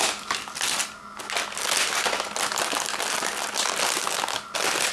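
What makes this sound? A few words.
plastic packaging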